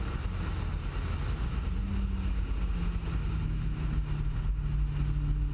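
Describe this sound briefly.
Mazda Miata race car's engine running hard on track.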